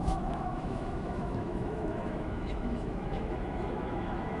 Gare Saint Sauveur
between the visual and the visceral